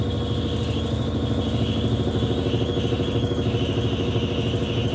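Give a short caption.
Brastemp Mondial top-loading washing machine running its spin-rinse, with a steady motor and drum hum and a thin high whine throughout.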